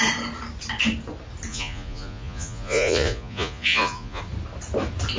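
Eating at the table: metal spoons clinking and scraping against ceramic bowls, in a string of short sharp clicks, mixed with the mouth sounds of eating soup.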